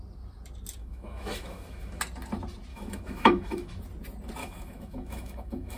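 Screwdriver and hands working a small fitting onto the mounting panel by the battery isolator: scattered light clicks and knocks, with one sharper knock about halfway through, over a low steady hum.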